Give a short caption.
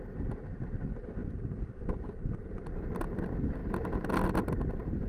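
Dog sled running over packed snow: a steady scraping rush from the runners.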